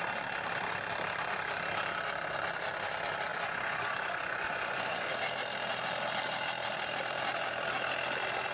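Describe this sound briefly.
Wilesco D415 model steam tractor running under steam and driving across paving slabs, its engine and metal wheels making a steady, busy rattling vibration. The owner thinks the rattle comes from a drive wheel.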